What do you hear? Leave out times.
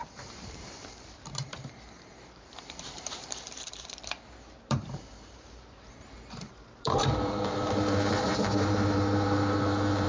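Scattered clicks and knocks from a bowling ball being handled and set into a ball spinner.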